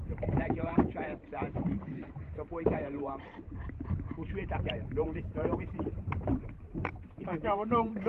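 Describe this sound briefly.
People talking on and off, not clearly made out, over a steady low rumble of wind on the microphone.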